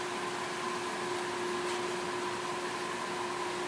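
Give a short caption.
Log-milling machinery running with a steady mechanical hum and a constant whine, its level even throughout.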